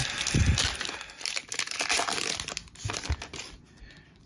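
Foil booster-pack wrapper torn open by hand, with crackly crinkling and tearing for about two and a half seconds, then quieter handling with a few light clicks.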